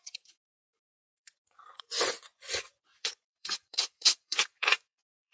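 Close-up chewing of a mouthful of fried tofu in chilli sauce. A few faint ticks come first, then from about one and a half seconds in, crisp chewing sounds at about three a second.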